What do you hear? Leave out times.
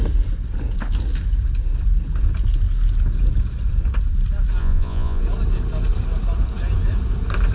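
A dive boat's engine running under way, with wind and water rushing past the hull.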